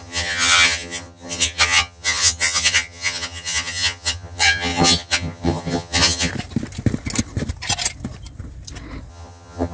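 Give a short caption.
Metal camp cookware being handled: a Widesea titanium pot, a lid and a small wood-burning camp stove knocking and clinking together as they are picked up and set down. Irregular sharp clinks and taps, with brief brushing noises between.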